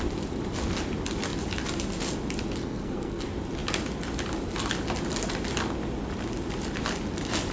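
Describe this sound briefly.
Thin plastic packing material crinkling as kittens paw, roll and tussle on it: irregular short rustles.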